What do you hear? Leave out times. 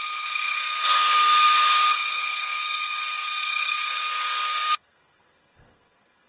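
CNC spindle whining steadily while a small end mill cuts slots in an aluminium part.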